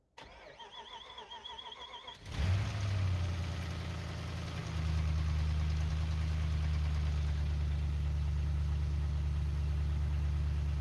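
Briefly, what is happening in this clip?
Jeep Grand Cherokee WJ's 4.7-litre V8 cold-started at about −10 °C after some six months standing.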